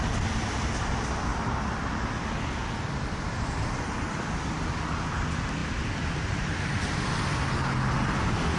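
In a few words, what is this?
road traffic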